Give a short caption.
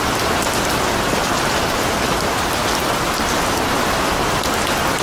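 Steady rain falling, an even hiss dotted with many sharp ticks of single drops landing.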